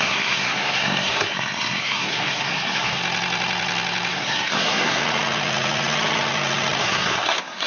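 Steady engine-like running sound of a toy model tractor. It changes abruptly about four seconds in and dips briefly near the end.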